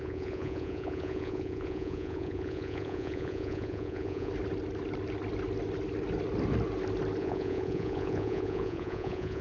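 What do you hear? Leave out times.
A small wooden launch's motor running with a steady hum, over water lapping and rushing along the hull.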